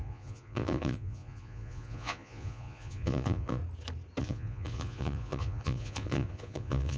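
Plastic food containers being set down and pushed along a refrigerator's glass shelves: scattered clicks and knocks, the sharpest about a second and a half, three and six seconds in, over a low steady hum.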